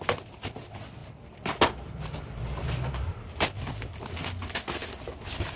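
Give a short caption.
Cardboard and plastic packing wrap being torn and crumpled by hand, in irregular rips and crinkles.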